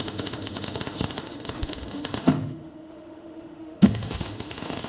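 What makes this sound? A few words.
MIG welder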